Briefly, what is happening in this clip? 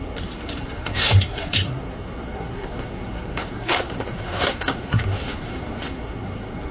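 Foil-wrapped trading-card pack and cards being handled by hand: crinkling and rustling of the foil with several sharp clicks and taps.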